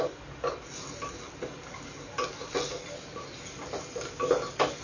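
Wooden spatula stirring and scraping ground spices and onions in hot oil in a pressure cooker, with scattered light scrapes and knocks over a faint sizzle: the masala being fried.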